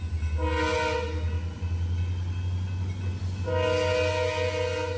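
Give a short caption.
EMD diesel locomotives of a seven-unit lashup working hard in notch 8, a deep steady engine rumble throughout.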